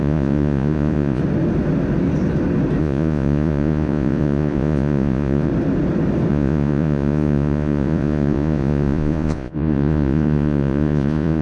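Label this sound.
airplane cabin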